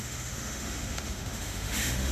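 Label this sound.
car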